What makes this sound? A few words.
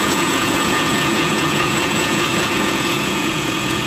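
tube notcher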